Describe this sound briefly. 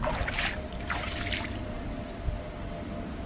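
Lake water splashing and sloshing around a person's legs as he wades through knee-deep shallows in chest waders, in two bouts.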